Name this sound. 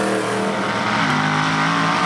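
truck engine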